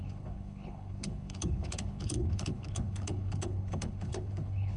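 Cargo ratchet strap being cranked tight: a run of sharp metallic clicks, several a second, for about three seconds, over a steady low hum.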